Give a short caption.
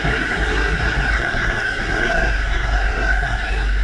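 Go-kart engine running at speed, its note wavering up and down as the kart accelerates and slows through the corners, over a heavy low rumble of wind and vibration on the kart-mounted camera.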